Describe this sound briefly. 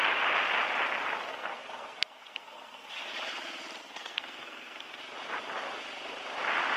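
Dirt bike ridden along a wet, puddled dirt track: a loud rush of wind and water spray from the tyres over a faint engine note.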